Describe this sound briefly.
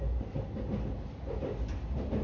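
Train running on rails: a steady low rumble with irregular clattering knocks of the wheels over the track.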